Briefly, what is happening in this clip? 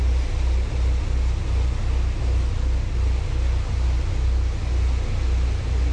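Tour cruise boat under way: a loud, steady low rumble from the engine and wind buffeting the microphone, over the rush of the churning wake.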